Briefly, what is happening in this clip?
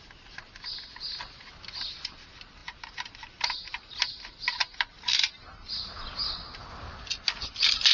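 Scattered small clicks, taps and clatters of a screwdriver, screws and the plastic casing of a PS3 Slim power supply being handled during disassembly.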